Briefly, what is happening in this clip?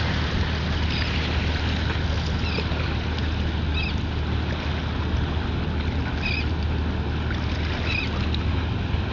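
Boat engine running steadily with a low hum, under heavy wind and water noise on the microphone.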